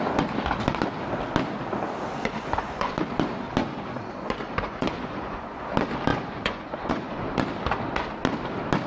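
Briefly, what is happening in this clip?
Japanese star mine fireworks barrage: a dense, irregular run of sharp bangs and pops from shells launching and bursting.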